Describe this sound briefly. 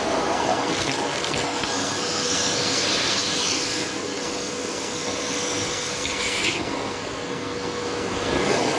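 Canister vacuum cleaner running with a steady motor whine, its crevice nozzle sucking ash, rust and burnt debris out of a car body's crevices. Scattered short rattles come through as bits of debris are drawn in.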